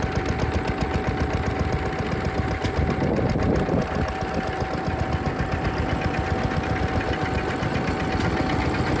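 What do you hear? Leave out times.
A Lister stationary engine running steadily with an even, rapid beat as it belt-drives a small generator, with a steady thin hum over the beat.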